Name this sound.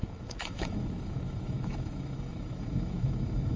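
thunder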